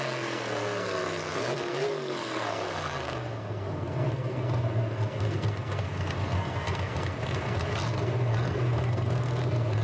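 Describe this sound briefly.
Modified pulling tractor's engine at full throttle dragging the weight sled.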